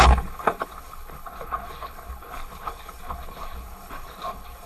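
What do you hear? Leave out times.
Water churning in the wake right behind a racing canoe.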